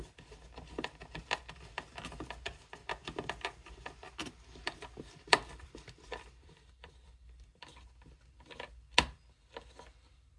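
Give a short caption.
Small screwdriver turning tiny screws into brass box hinges on a wooden box: a run of quick, irregular light clicks and ticks.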